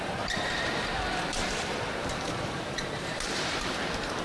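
Badminton rally: several sharp pops of rackets striking the shuttlecock, the strongest about three and a half seconds in. Shoe soles squeak briefly on the court after the first hit, over a steady hall background.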